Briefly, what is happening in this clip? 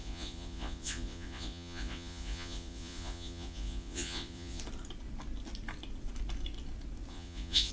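Close-miked chewing of soft potato-and-cheese gratin, with short clinks and scrapes of a metal fork on a ceramic plate scattered throughout.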